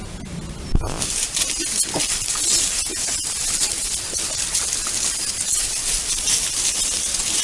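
A sharp, loud click about a second in, then wild boar piglets and their sow foraging in grass: soft rustling and pattering ticks over a steady high hiss.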